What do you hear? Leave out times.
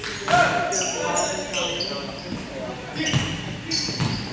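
Basketballs bouncing on a hardwood gym floor, scattered thuds through the stretch, mixed with players' voices and calls, all echoing in a large indoor hall.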